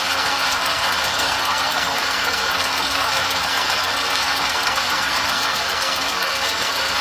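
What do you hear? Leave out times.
Drive motor in the chassis of an enMotion automatic paper towel dispenser running continuously, a steady hum that holds the same pitch and level.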